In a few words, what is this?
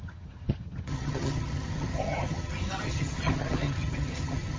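boat engine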